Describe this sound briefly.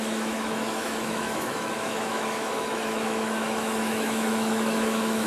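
Steady machine hum: a constant low tone over an even hiss, unchanging throughout.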